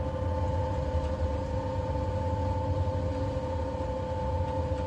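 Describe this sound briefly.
Ziegra UBE 1500 flake ice machine running: a steady mechanical hum from its refrigeration unit.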